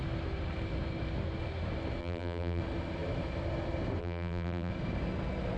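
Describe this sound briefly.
Motorcycle engine running at a steady speed on the move, heard from the bike itself; the camera bike is a BMW S1000XR with an inline-four engine.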